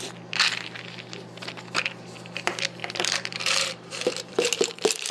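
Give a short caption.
Plastic vitamin D pill bottle being handled and opened, a string of sharp clicks and rattles, as white tablets spill out and clatter onto a hard table top.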